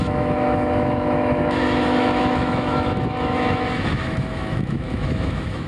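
A freight locomotive's air horn sounding one long, steady chord of several notes for about four seconds, over the low rumble of the train rolling along the track.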